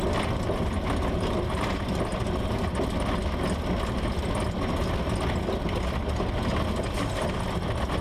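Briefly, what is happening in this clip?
A Spitfire's Rolls-Royce Merlin V12 engine running steadily on the ground, heard from inside the open cockpit.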